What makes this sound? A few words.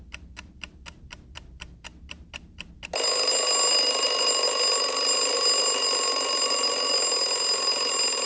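alarm clock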